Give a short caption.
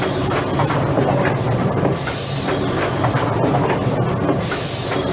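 AFM 540A case-making machine running in steady production.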